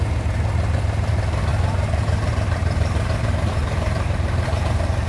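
Diesel engines of a farm tractor and a JCB backhoe running together under load while the backhoe pushes the tractor out of deep mud. A steady, loud low engine note that stays even throughout.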